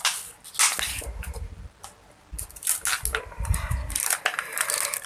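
Plastic crinkling and rustling in short, irregular bursts as a crushed plastic water bottle and a strip are pressed and wrapped around a bare foot to make a makeshift sandal.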